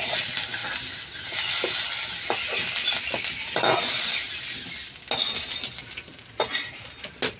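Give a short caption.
Fried potato pieces sizzling in hot oil in a metal kadai while a spatula scrapes and knocks against the pan, lifting them out.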